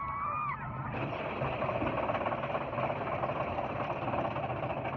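A high, held scream from a rider ends about a second in, giving way to the steady rattling rush and low rumble of the Big Thunder Mountain Railroad mine-train roller coaster running along its track.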